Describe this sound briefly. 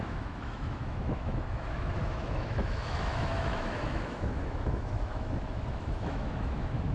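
Wind buffeting the microphone with a steady low rumble, over cars passing on a snowy, slushy road.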